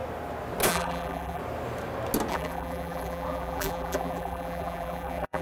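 Safety disconnect switch handle thrown to off with one loud metal clunk about half a second in, followed by two lighter clicks, as power to an overhead crane is locked out. A steady low background hum runs underneath.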